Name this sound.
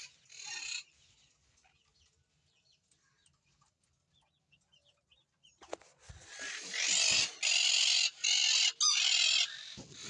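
bird chick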